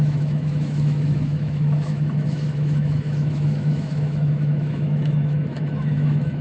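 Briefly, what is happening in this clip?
Boeing 737-800 cabin noise in flight: a loud, steady low drone with a faint constant hum above it.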